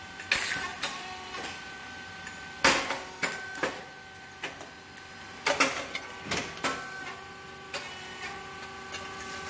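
A rice cake puffing machine running, with a steady motor hum under a handful of sharp pops as the heated mold opens and puffs out grain cakes. The loudest pops come about two and a half and five and a half seconds in.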